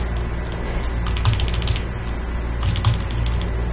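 Computer keyboard and mouse clicks, with a quick run of keystrokes about one and a half seconds in and a few more clicks near the three-second mark, over a low steady hum.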